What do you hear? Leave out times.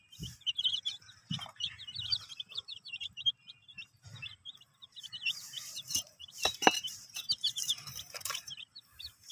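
Baby chicks peeping, many quick high peeps overlapping without pause, with scattered knocks and scuffs.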